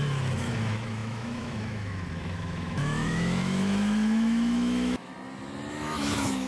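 Motorcycle engine revving up and down as the bike is ridden, its pitch rising and falling with sudden jumps where the sound is cut. About five seconds in it drops away and builds again, then the bike passes close by with a brief rush of noise. The uploader says the engine runs on hydrogen–oxygen gas from an onboard water electrolyser.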